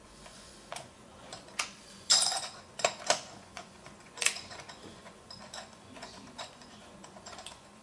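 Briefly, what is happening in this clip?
Small scattered clicks and ticks of a screwdriver and metal fittings as the screws of a lever-handle rose are driven into the blind nuts of a stainless steel glass patch lock.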